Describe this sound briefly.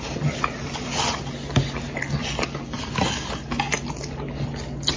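People eating cheeseburgers and fries: chewing and biting, with scattered small clicks and knocks of cutlery and dishes over a low steady hum.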